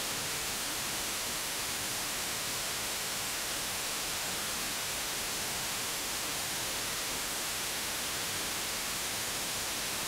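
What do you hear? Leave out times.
Loud, steady static hiss, an even noise across the whole range and brightest in the treble, with no voice audible through it.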